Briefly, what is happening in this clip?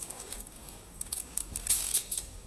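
Window tint film and its plastic liner crinkling and crackling as they are handled against car window glass, in irregular crackles and taps.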